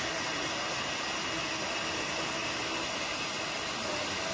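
Electric hand mixer running with a steady whir, its twin wire beaters whipping dalgona coffee mixture in a ceramic bowl.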